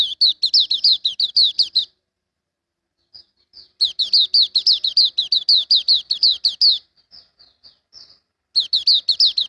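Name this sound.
songbird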